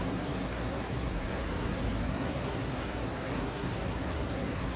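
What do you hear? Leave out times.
Steady rush of water pouring from indoor water-park fountains into the pools.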